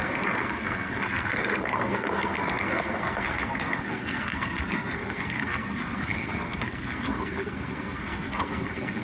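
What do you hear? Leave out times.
N scale model freight train running slowly on the layout's track: a faint steady hum with scattered light clicks of the wheels over the rails.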